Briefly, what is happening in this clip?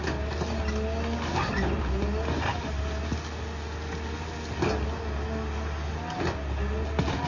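Caterpillar hydraulic excavator's diesel engine running steadily under load, with a hydraulic whine that rises and falls as the boom and bucket move. Sharp cracks and knocks come now and then as the bucket breaks through brush and branches.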